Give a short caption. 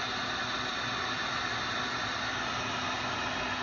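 Wagner heat gun switched on and running steadily: a constant rush of blown air with a low hum underneath, used to shrink heat-shrink tubing over soldered wire joints.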